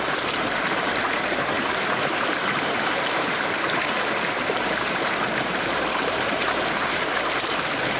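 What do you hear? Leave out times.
Stream water running steadily, an even rushing with no breaks.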